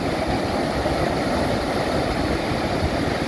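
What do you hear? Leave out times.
Ocean surf breaking and washing up a sandy beach: a continuous rushing with a deep rumble underneath, swelling slightly a couple of times as larger waves come in.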